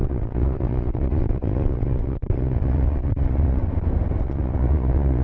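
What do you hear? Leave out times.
Kawasaki ER-5 parallel-twin motorcycle engine running steadily while riding in traffic, with small shifts in pitch as the throttle changes.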